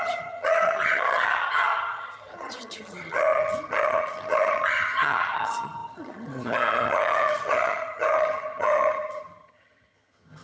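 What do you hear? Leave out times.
A dog making a long run of short whining, yowling calls, each rising into a held note.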